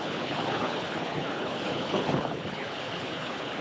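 Steady rushing of a nearby waterfall, swelling briefly just past two seconds in.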